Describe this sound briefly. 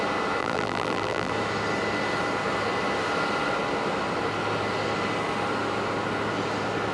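Parked Airbus A320 jet airliner running steadily at the gate: a constant rush with several steady high whining tones over it, and a low hum that drops out now and then.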